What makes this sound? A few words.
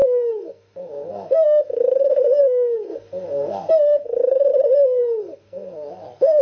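dove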